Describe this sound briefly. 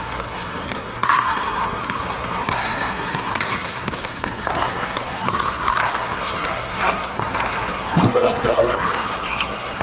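Pickleball paddles striking a plastic pickleball: repeated sharp pops at irregular intervals, over indistinct voices from players.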